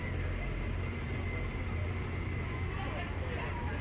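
Diesel-electric hybrid New Routemaster double-decker bus passing in city traffic, its engine giving a steady low rumble.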